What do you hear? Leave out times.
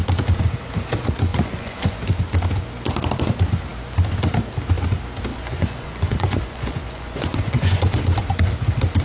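Typing: irregular quick taps and clicks in bursts.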